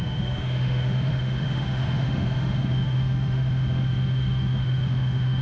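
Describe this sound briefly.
Touring motorcycle cruising at a steady speed: a constant low engine drone under rumbling wind and road noise.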